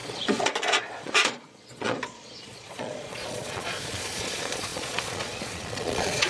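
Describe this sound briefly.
Metal spatula knocking and scraping on a gas grill's grate as grilled stuffed portobello mushroom caps are lifted off, a few sharp clicks at irregular spacing.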